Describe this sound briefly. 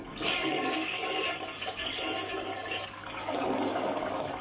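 A toilet flushing.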